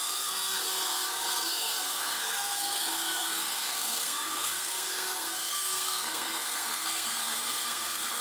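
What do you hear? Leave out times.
A 9-inch angle grinder with a metal cutting disc cutting through a steel RSJ beam.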